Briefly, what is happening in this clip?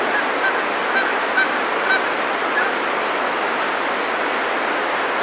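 Canada geese honking over the steady rush of river rapids.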